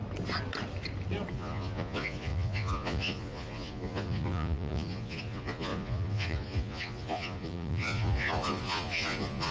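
Pickleball paddles striking a plastic ball in a fast rally: a quick, irregular string of sharp pocks as the players dink and counter at the net.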